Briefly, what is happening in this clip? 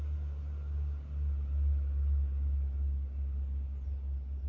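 A loud, steady low rumble that fluctuates in strength.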